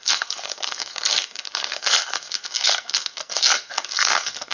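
Foil wrapper of a Donruss Optic baseball card pack being torn open and pulled apart in the hands: a run of loud, irregular crinkling and crackling rustles.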